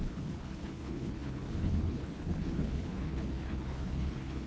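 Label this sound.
rumble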